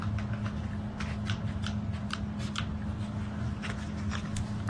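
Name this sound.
handling clicks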